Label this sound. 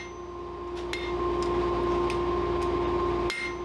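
hammer and anvil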